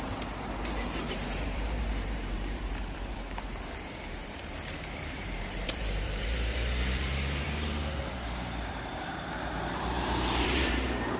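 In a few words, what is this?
car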